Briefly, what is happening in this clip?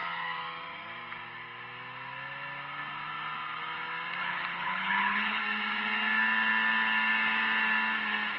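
Snowmobile engines running on a trail, the pitch wavering up and down at low speed.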